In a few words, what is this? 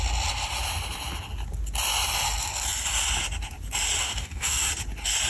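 marker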